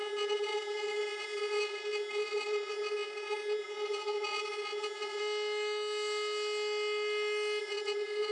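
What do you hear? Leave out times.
E57 electromechanical civil-defence siren sounding one loud, steady tone that holds the same pitch without rising or falling. This is the German 'Entwarnung' all-clear signal, a one-minute continuous tone.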